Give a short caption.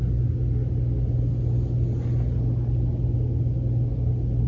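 Denon DSW-S302 powered subwoofer playing a steady, deep bass rumble with no beat or change in pitch.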